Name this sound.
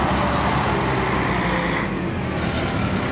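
bus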